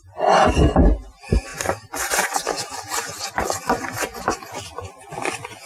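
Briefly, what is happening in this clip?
Rustling of a pastry bag with small clicks, scrapes and soft knocks as a spatula and hand scoop stiff cookie dough out of a stainless steel mixer bowl and push it into the bag.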